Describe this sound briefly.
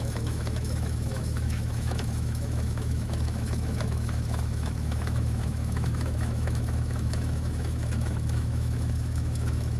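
Fertilizer dispenser's drive mechanism running with a steady machine hum.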